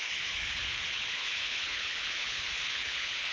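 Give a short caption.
Ocean surf breaking and washing up a sandy beach: a steady hiss of foaming water.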